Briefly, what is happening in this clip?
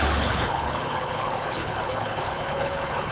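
Diesel multiple unit's engine running as the unit backs away.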